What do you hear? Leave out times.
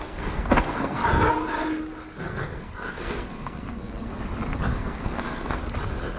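Mountain bike ridden down a dirt trail: tyres rumbling over the ground and the bike rattling continuously over bumps.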